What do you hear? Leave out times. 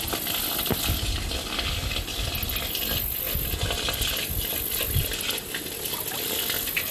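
Steady watery wash at the pond's edge, with a few short sharp pops as fish rise to the surface. A high buzzing pulses on and off above it.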